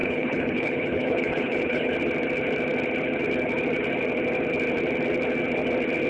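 A ship's engine running steadily, heard on board as a constant hum with a thin high tone held above it.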